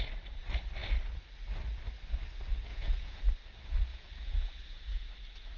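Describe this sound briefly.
Wind buffeting an action camera's microphone in low rumbles.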